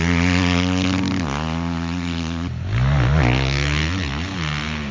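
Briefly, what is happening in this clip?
Dirt bike engine revving hard and dropping off again and again as the rider powers through corners on loose dirt.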